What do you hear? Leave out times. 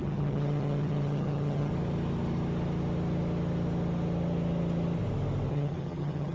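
Straight-piped diesel semi truck engine running under way, heard from inside the cab.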